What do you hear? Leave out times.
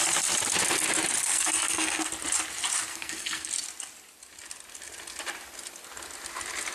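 Mountain bike ridden along a rough forest singletrack, heard from a camera carried on the ride: a rapid rattling clatter of the bike over roots and stones, with a rushing noise. It swells louder and eases several times as the trail changes.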